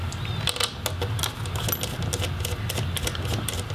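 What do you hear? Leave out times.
Small screwdriver backing out the cooling-fan screws in a laptop chassis: many irregular light clicks and scrapes of the bit on the screw heads and of small metal and plastic parts being handled, over a low steady hum.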